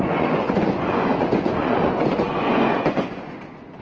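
TER regional train passing close by: a loud rush of wheels on rail with repeated sharp clicks, starting abruptly and dying away about three seconds in as the train clears.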